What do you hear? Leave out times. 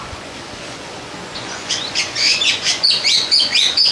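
A bird calling: a few faint chirps.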